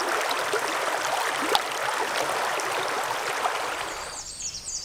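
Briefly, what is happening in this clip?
Steady rush of a shallow, rocky river running over riffles.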